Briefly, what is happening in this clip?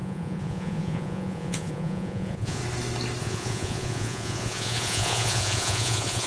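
Top-loading washing machine filling.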